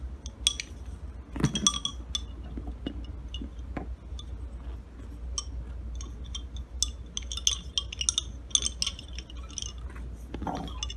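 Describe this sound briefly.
Turned wooden lace bobbins clicking against one another in irregular quick clusters as pairs are crossed and twisted while working bobbin lace.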